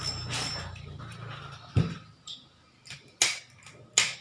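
Seahawk Lite Pro 800 spinning reel being handled: a dull knock about two seconds in, then two sharp clicks near the end.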